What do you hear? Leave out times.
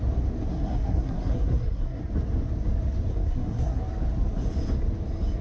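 Key System 187 electric railcar running along the track at speed: a steady rumble of steel wheels on rail and the car's running gear.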